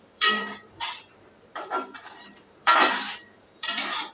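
Metal ladle scraping and clinking against a steel kadhai as a thick yogurt-potato curry is stirred: several separate strokes about a second apart.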